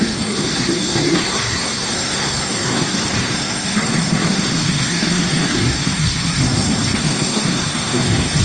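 Steady outdoor background noise, a low rumble with a faint hiss and no distinct event.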